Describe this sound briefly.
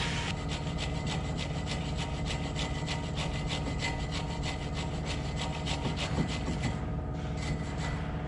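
A hand tool scraping against a car's rear brake caliper carrier, making room for a new brake pad that is slightly thicker than the old one.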